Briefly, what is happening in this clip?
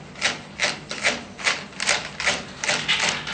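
An electrician's draw tape (fish tape) being fed hand over hand through a PVC electrical conduit in the wall, rasping against the pipe.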